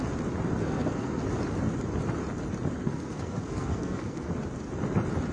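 Gusty cyclone wind rushing and buffeting the microphone, with rain, in a steady low rumble that swells and eases with the gusts.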